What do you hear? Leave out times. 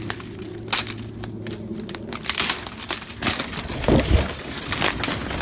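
Dry grass and reed stalks crackling, snapping and rustling as someone pushes through dense brush on foot, in quick irregular crunches.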